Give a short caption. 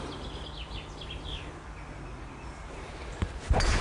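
A golf club strikes a teed-up ball in a tee shot.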